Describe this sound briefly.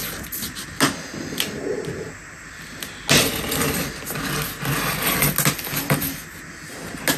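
Packing foam and cardboard being handled while a statue piece is unpacked from its box: foam popping and creaking, with a few sharp snaps and scratchy rustling in several stretches.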